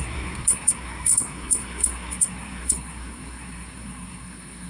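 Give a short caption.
Small, sharp metallic clicks of watch-movement parts worked by hand with a fine tool at the calendar disc.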